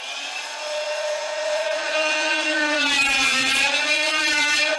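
Oscillating multi-tool (vibration cutter) cutting through ceiling drywall: a steady buzzing whine that starts suddenly, its pitch sagging and the sound growing louder about three seconds in as the blade bites under load.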